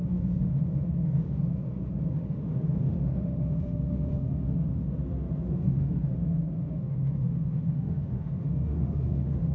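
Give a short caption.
Car engine running steadily with a low rumble of tyres on a rough dirt road, heard from inside the cabin, the engine note drifting gently up and down.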